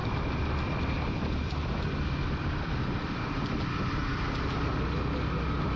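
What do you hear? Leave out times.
Riding a motorcycle in traffic: a steady rush of wind on the microphone over the bike's engine and road noise.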